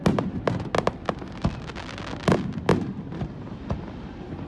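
Aerial fireworks display: shells bursting overhead in a run of sharp booms and crackles, each with an echoing tail, the loudest near the middle.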